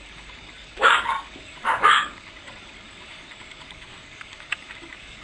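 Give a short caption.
Puppies at play.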